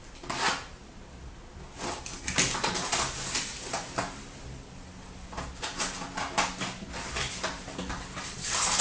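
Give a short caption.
Hands handling trading cards and packs on a glass counter: a run of light clicks and taps of card stock being sorted.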